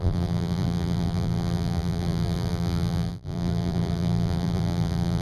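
Motorboat engine droning steadily, heard from aboard the towing boat, with a rushing hiss over it. The sound drops out briefly about three and a half seconds in, then resumes.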